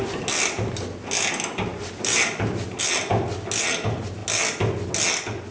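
Ratcheting wrench clicking in repeated back-and-forth strokes, roughly two a second, as it turns the screw of a door hinge pin puller to press out a hinge pin.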